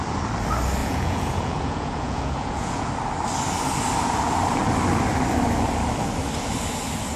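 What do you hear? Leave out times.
Street traffic: cars driving past on cobblestones.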